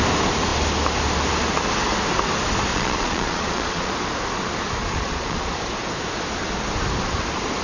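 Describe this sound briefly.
Ocean surf breaking and washing up the beach, a steady rushing noise that swells a little now and then.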